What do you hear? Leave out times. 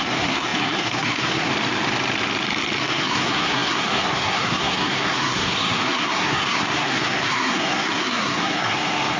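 Surf breaking in a steady rush of wave noise, mixed with the running engines of small fishing boats pushing out through the waves.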